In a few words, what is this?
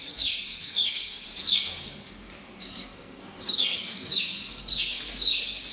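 chick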